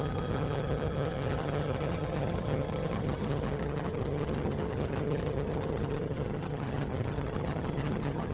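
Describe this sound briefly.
Motorcycle engines running at road speed under wind rush on the microphone.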